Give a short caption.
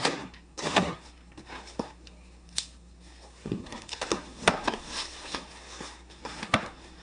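Scissors cutting through packing tape on a cardboard box: irregular clicks, scrapes and tearing.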